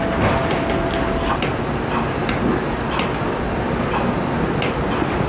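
A dog rummaging in a plush snuffle toy: sparse, irregular light clicks and taps, about one a second, as it noses and mouths the toy and shifts its paws.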